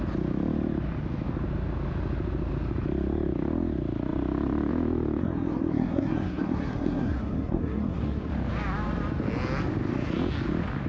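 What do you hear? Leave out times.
Dirt bike engine running hard in an off-road race.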